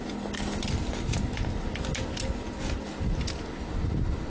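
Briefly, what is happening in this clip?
Irregular clicks and knocks from handling the plastic housing and parts of an HP LaserJet 4515/M4555 fuser assembly, with a low rumble of hands on the unit.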